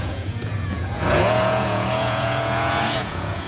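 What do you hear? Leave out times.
Monster truck engine revving hard.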